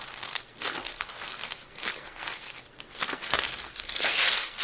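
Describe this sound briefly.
Plastic zip-top freezer bags and thin disposable plastic gloves crinkling in irregular bursts as the bags are handled and filled with green onion pieces, with a few louder crackles.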